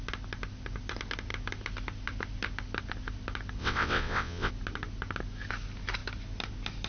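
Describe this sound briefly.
Fingernails tapping and scratching on a hard object close to the microphone: a dense, uneven run of quick clicks with short scrapes.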